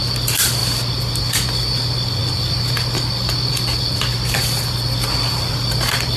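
Handling noise from a sports-card package being opened by hand: a sharp click about half a second in, then a few fainter clicks and taps, over a faint steady hum.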